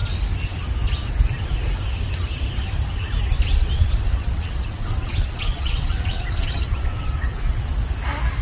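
Steady high-pitched insect chorus, crickets or similar bugs trilling without a break, with faint short bird chirps now and then and a low rumble underneath.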